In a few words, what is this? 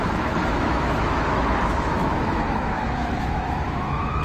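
siren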